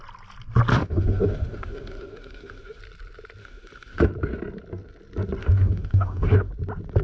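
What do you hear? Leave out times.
Water sloshing and gurgling around a camera held in the sea.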